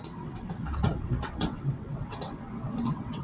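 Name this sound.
clicks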